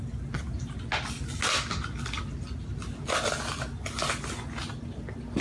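A Hot Wheels blister pack being opened: the plastic bubble and card crackle in a handful of sharp snaps with rustling between them, the loudest about one and a half seconds in.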